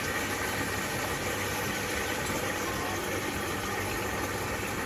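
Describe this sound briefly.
Electric water pump running with a steady hum, water rushing from a hose into a plastic basin.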